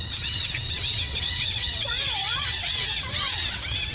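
Long-tailed macaques squealing and screaming in a scuffle: rapid, high-pitched, arching calls repeated many times, with a lower wavering squeal a couple of seconds in.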